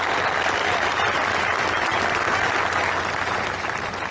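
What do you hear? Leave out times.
A large audience applauding.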